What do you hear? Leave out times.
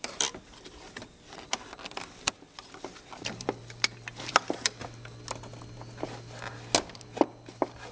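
Gloved hands unclipping hoses and connectors from a Volvo 850's radiator shroud: scattered clicks, taps and light rattles of plastic and metal parts.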